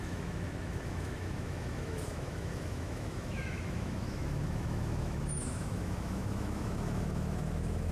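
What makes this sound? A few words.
vehicle engine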